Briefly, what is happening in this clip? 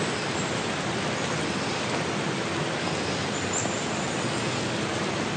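Steady rushing of water, with brief high bird chirps now and then.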